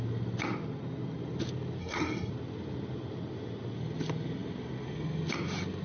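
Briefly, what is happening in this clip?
A kitchen knife on a wooden chopping board, slicing raw Kerala banana.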